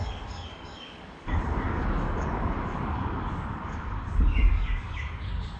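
Small birds chirping in runs of short repeated notes over a steady outdoor hiss, with a brief low rumble about four seconds in.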